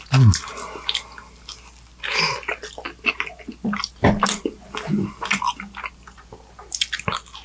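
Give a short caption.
Close-miked biting and chewing of a slice of pepperoni pizza, with irregular wet mouth clicks and crackles.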